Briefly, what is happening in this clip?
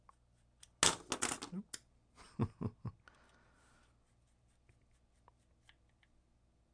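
Small metal parts of a Shimano Tranx baitcasting reel and a small screwdriver clicking and clattering as they are handled and fitted.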